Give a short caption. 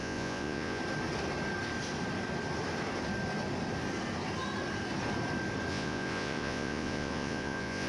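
Seafood washing and blanching machine running: steady mechanical noise with a constant thin high whine over it.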